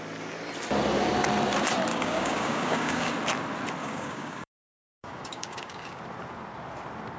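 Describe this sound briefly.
A car pulling away and driving off down a street.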